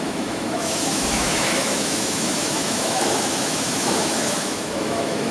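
Machine-shop background noise: a steady hiss and hum of machinery, with a louder high hiss from about half a second in until about four and a half seconds in.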